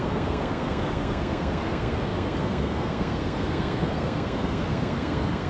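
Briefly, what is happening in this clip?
Steady rushing noise of wind on the microphone of a moving camera, deepest in the low range and unbroken throughout.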